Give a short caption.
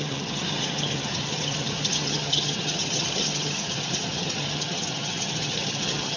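Chhana (paneer) koftas deep-frying in hot refined vegetable oil in a kadai: a steady sizzle with fine crackles throughout.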